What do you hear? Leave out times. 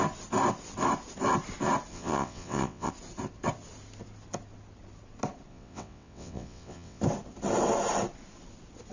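Needle and embroidery thread drawn through fabric stretched taut in an embroidery hoop, the thread rubbing as it is pulled.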